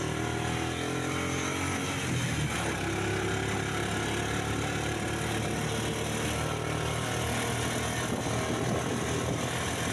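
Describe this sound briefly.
Motorcycle engine of a sidecar tricycle running under way.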